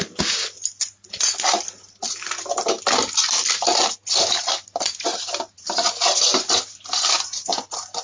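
Bare hands rubbing salt and turmeric into a raw catla fish head in a stainless steel bowl: irregular rubbing and scraping, with frequent clinks of the fish and fingers against the metal bowl.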